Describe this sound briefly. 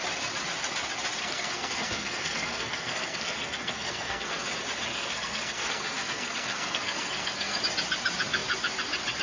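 Three-rail O gauge toy trains running around a layout: a steady rumble of motors and wheels on the track.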